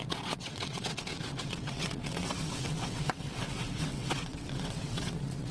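Plastic takeout bag and foam food containers rustling and crackling as they are handled, over the steady low hum of a car running at idle.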